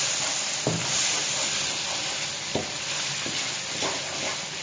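Spice masala sizzling in hot oil in a nonstick kadai as a wooden spatula stirs it, with a few light knocks and scrapes of the spatula against the pan; the masala is being fried before the vegetables go in.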